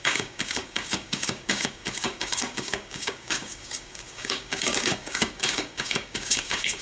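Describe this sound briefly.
A deck of tarot cards being shuffled by hand, a long run of quick papery clicks and flaps.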